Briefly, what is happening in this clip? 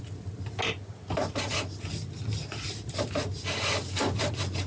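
Binding twine being wound by hand onto a cricket bat handle: faint, irregular small rubs and ticks as the twine is pulled tight over the handle.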